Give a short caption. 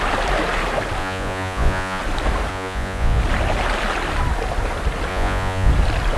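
Waterside ambience of waves washing and wind on the microphone.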